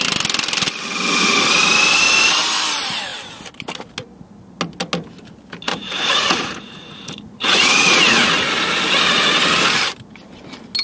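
Cordless DeWalt 20V XR impact wrench hammering on a rusty suspension bolt in bursts: a long run of about four seconds at the start, a short blip a little after the middle, and another run of about two and a half seconds later. Its motor whine rises and falls in pitch, and a few sharp metal clicks come near the end.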